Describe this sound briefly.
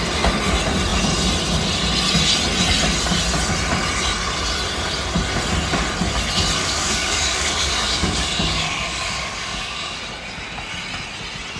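Steam locomotive hauling a train of coaches away along the line.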